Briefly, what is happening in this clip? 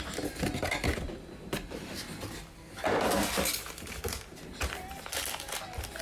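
Cardboard trading-card box being opened and foil card packs crinkling as they are pulled out and handled.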